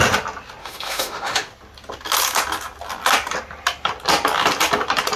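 Toy packaging being handled and opened: plastic and cardboard crinkling with irregular clicks and snaps, the loudest snap at the very end.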